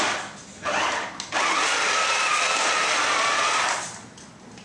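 The motor and gears of a 1980s 24-inch Lost in Space robot toy whirring as it drives across the floor. It runs in spurts: a short one, a brief one about a second in, then a longer run of about two and a half seconds, and it starts again near the end.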